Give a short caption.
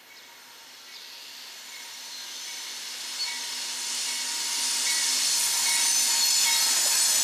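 Amtrak passenger train approaching and crossing a steel truss bridge.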